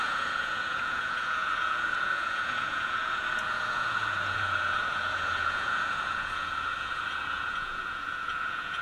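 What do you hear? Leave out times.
Steady riding noise of a bicycle on a bridge walkway, with traffic on the roadway alongside.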